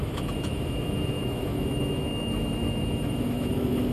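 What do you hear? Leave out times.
Steady low hum of a vehicle engine running in the background.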